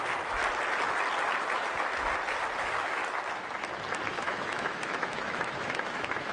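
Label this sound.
applause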